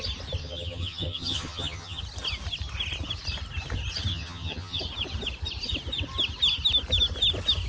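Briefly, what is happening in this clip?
A flock of ducklings peeping.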